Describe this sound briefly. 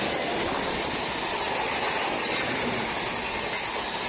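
Express train running through at speed.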